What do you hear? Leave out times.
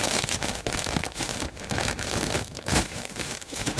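Clear plastic packaging bag crinkling and being torn open by hand around a folded t-shirt.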